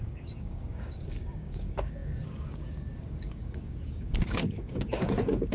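A speared tilapia is put into a small boat, giving a quick flurry of splashes and knocks about four seconds in. Before that there are only a couple of faint clicks.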